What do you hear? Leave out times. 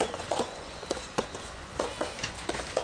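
Soft tennis ball struck by rackets and bouncing on the court: a run of sharp pops at irregular intervals, some coming in quick succession.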